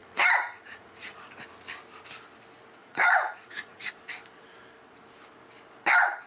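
Bichon Frise barking three times, single sharp barks about three seconds apart.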